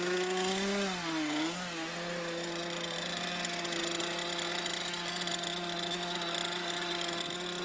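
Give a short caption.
Small two-stroke gasoline engine of a radio-controlled hydroplane boat running steadily through its tuned exhaust pipe.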